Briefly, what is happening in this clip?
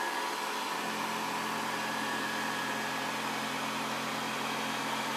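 A 1960s Hoover Convertible 70 upright vacuum cleaner running steadily as it is pushed over carpet, with a steady high whine.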